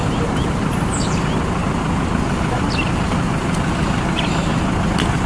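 Steady low rumble of an idling passenger van's engine.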